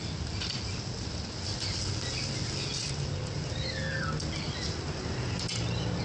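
Beef steak sizzling on a hot grilling stone over a wood fire: a steady high hiss broken by a handful of sharp pops. A bird gives one short falling call about three and a half seconds in.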